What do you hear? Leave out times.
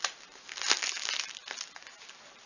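Crisp, crackly crust of a freshly baked loaf of homemade bread crackling and crunching under the fingers as the loaf is squeezed and turned by hand.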